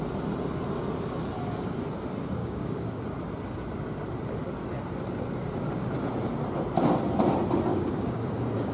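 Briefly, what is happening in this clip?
CC 203 diesel-electric locomotive running at low speed, its diesel engine rumbling steadily as it moves over grass-covered track.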